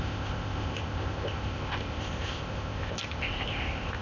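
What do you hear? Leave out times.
Close-up chewing of a Crunchwrap with Cheez-It crackers inside.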